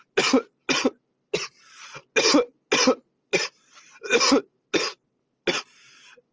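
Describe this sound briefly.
A man's coughing fit.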